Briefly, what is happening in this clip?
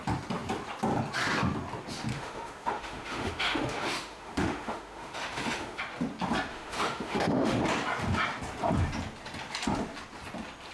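A flat-coated retriever and a cairn terrier play-fighting, making a run of short, irregular dog noises with whimpers and barks.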